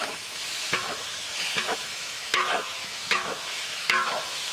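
A metal spatula stirs and scrapes minced meat around a hot wok while it sizzles. The scrapes come about once every three-quarters of a second, and each rings briefly off the wok.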